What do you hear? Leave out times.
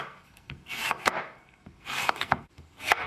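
Knife slicing apples into chunks on a wooden cutting board.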